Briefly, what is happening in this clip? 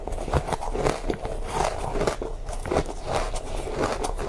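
Biting into and chewing powdery frozen ice dipped in matcha powder, close-miked: many sharp, quick crunches.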